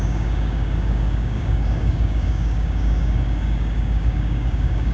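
Steady, loud low rumble of road traffic passing overhead on a concrete bridge.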